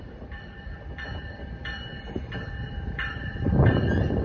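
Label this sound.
train bell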